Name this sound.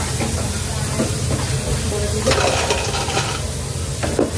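deep fryer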